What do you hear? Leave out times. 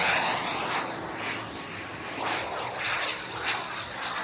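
Tomahawk Integral RC jet's model gas turbine making a fast low pass.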